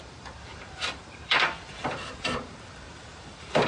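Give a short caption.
Wooden 2x2 rail handled on a metal table.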